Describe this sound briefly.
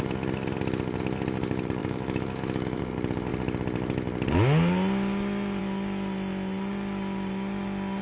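Kawasaki TJ27 two-stroke brush-cutter engine idling.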